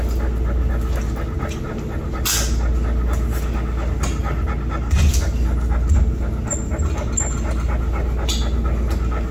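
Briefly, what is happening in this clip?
A dog panting steadily over a low hum, with a few sharp clicks and knocks scattered through it.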